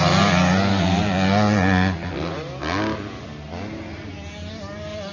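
Several motocross bikes racing past on a dirt track, their engines revving, rising and falling in pitch again and again. Loudest in the first two seconds, with one more surge about three seconds in, then quieter as they move away.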